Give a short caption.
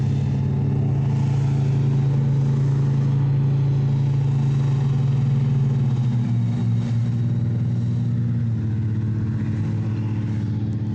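Airboat's engine and rear propeller running hard as the boat speeds along the river: a loud, steady engine hum.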